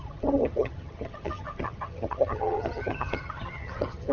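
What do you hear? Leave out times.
Hens clucking and giving short calls again and again, some calls rising and falling in pitch, over a low steady hum.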